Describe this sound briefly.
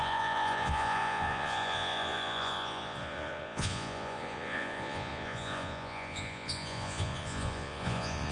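Volleyball players' voices calling and shouting across a large hall, some calls held long.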